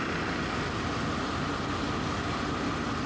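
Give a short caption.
City bus diesel engines running close by as buses move through the interchange.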